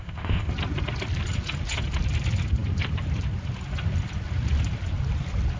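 Wind buffeting the microphone on a small sailboat underway, over the wash of choppy sea along the hull, with irregular sharp clicks and rattles from the rigging or deck gear.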